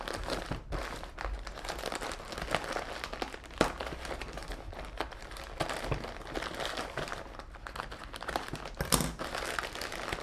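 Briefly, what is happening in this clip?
Plastic packaging crinkling and rustling as a grey plastic mailer bag in a clear plastic wrap is handled, cut into with scissors and torn open, with many short sharp crackles and rips.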